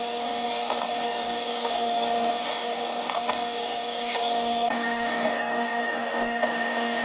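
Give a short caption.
Hollow-chisel mortiser running with a steady motor hum while its square chisel bores into a hardwood block, with a few light knocks.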